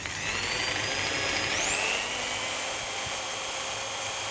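Handheld electric drill running and drilling a 5 mm hole in a scooter engine's crankcase, to be tapped for an M6 thread. Its motor whine rises in pitch about one and a half seconds in, then holds steady.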